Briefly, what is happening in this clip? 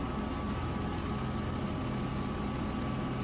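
Kubota M4-071D tractor's diesel engine running steadily while driving a Woods BW12 batwing rotary mower, with a steady high whine running through it.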